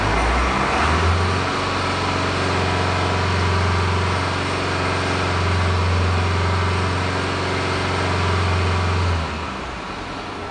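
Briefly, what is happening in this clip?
Subaru 2.0 boxer diesel (flat-four turbodiesel) engine held at a steady fast idle of about 2500 RPM, which is the test speed for an exhaust back-pressure check at the diesel particulate filter.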